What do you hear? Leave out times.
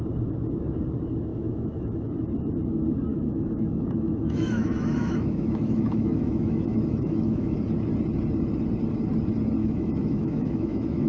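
Inside the cabin of a Boeing 777-300ER taxiing: steady hum of its GE90 engines at low power over the rumble of the wheels on the taxiway.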